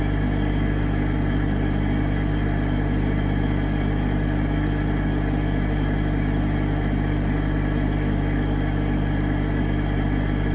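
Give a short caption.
Aquarium pump humming steadily, a low, even drone that does not change.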